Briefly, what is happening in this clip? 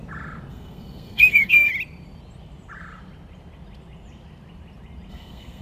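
Male eastern bluebird singing.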